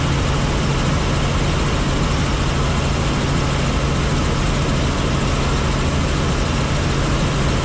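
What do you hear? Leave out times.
Helicopter in flight: the steady, loud drone of the rotor and engine, with a constant low hum and no change in pitch or level.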